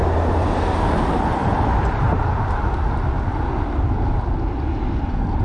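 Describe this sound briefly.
Steady low wind rumble on the microphone with road noise while riding.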